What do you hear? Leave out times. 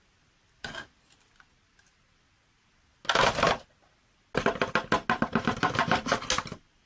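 Hot boiled mushrooms and marinade poured through a funnel cut from a plastic bottle into a glass jar: short bursts of sliding, sloshing and clattering with gaps between them.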